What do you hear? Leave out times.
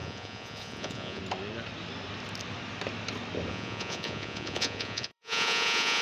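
A vehicle's electric radiator cooling fan running.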